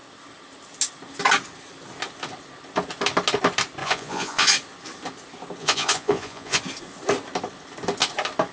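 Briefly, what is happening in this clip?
Hands working on a plastic electrical enclosure and its cables.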